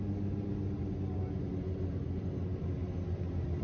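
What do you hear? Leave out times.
Small commuter plane's engines droning steadily, heard inside the cabin during the final approach, the note easing slightly lower as power comes off.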